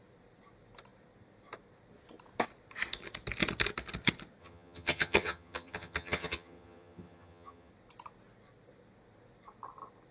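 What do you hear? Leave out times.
Typing on a computer keyboard.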